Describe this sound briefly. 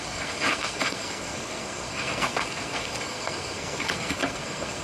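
Knife blade shaving and cutting into a wooden stick in short, faint strokes and clicks. A steady high insect hum runs underneath.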